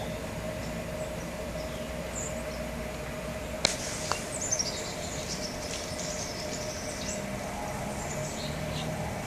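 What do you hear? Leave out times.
Small songbirds calling with scattered short, high chips and twitters.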